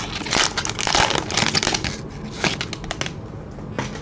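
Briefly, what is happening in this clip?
Foil wrapper of a Panini Prizm basketball card pack being torn open and crinkled.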